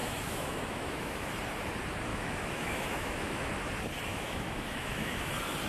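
Ocean surf breaking and washing ashore as a steady rushing noise, with wind buffeting the microphone.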